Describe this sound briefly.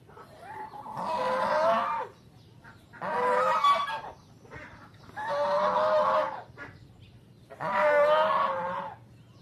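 White domestic geese calling.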